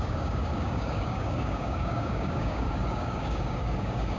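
Steady city street traffic noise: a continuous low rumble with a hiss over it, no single vehicle or event standing out.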